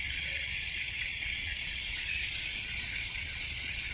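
Steady hiss of a garden fountain jet spraying and water running over rocks into a pond, even throughout.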